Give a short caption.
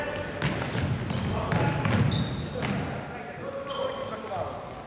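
Futsal being played in an echoing sports hall: players' shouts and calls mixed with repeated thuds of the ball being kicked and bouncing on the wooden floor.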